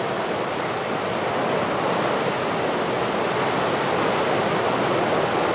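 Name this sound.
floodwater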